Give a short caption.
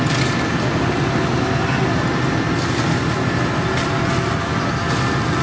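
Road-paving machinery running steadily.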